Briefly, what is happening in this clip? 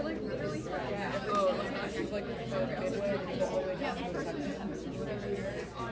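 Indistinct voices in a classroom: several people talking at once, with no single voice coming through clearly.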